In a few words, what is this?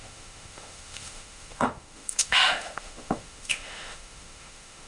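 breathing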